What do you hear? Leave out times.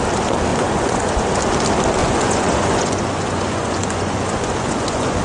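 Steady rain falling through woodland.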